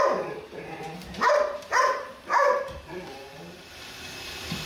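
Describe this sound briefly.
Golden retriever barking at a Roomba robot vacuum, in quick runs of short barks with a few short pauses.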